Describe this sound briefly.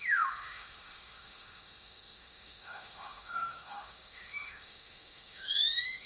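Nature ambience: a steady, high-pitched insect chorus.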